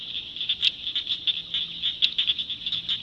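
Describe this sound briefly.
Dense chorus of frogs calling: a continuous high-pitched mass of rapid clicking, trilling calls.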